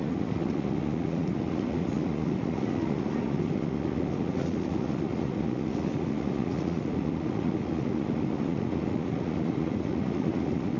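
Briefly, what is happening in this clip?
Steady cabin noise of an Airbus A319 in flight, heard from a window seat over the wing: the rush of air past the fuselage and the running CFM56-5B5 turbofan.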